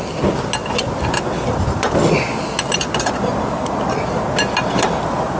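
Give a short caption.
Steel spanner clinking on the spring starter's mounting bolts as they are given a final tighten: irregular sharp metallic clicks and taps.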